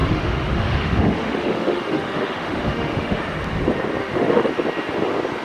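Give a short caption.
Mitsubishi CRJ-900 regional jet's twin rear-mounted GE CF34 turbofans running up for takeoff.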